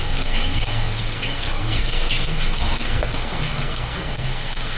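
Light, irregular clicking of a computer mouse and keyboard, one to three clicks a second, over a low steady hum.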